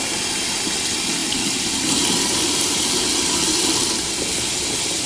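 Kitchen tap running steadily into a plastic measuring cup, the water spilling over into a stainless steel sink.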